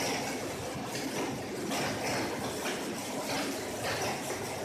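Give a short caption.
Heavy-duty pipe shredder running loud, its cutters grinding and crunching pipe into pieces, with frequent irregular sharp cracks over a steady rattling din.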